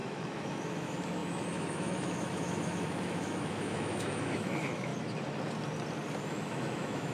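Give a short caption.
Semi truck driving, heard from inside the cab: steady engine and road noise.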